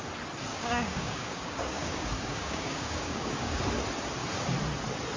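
Steady rushing of water at a swimming pool, an even wash of noise with no distinct splashes.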